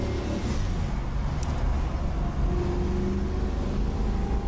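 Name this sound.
car engine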